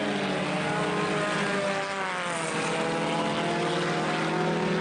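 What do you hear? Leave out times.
A pack of IMCA Sport Compact race cars' four-cylinder engines running hard at racing speed, their engine notes overlapping.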